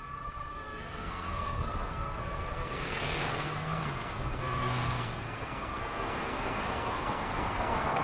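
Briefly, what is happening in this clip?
French police two-tone sirens alternating high and low notes, with more than one siren overlapping at different pitches.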